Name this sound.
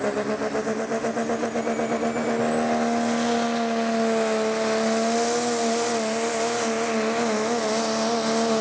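diesel truck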